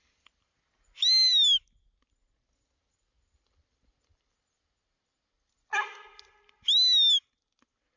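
Sambar deer call blown by hand twice, about five seconds apart, to lure deer in. Each blow is a loud, high-pitched squeal, about half a second long, that rises and then falls. A shorter, lower note comes just before the second squeal.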